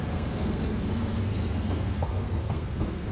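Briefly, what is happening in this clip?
Hitachi Rock ETR 521 double-deck electric multiple unit departing and running past on the adjacent track, a steady loud rumble of wheels and running gear.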